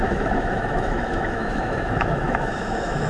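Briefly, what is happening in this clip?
Scuba diver's regulator breathing underwater.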